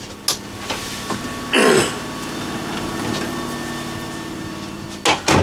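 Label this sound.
door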